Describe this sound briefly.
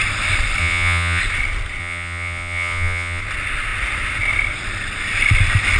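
Skis sliding and scraping steadily over packed, groomed snow on a downhill run, with wind rumbling on the microphone.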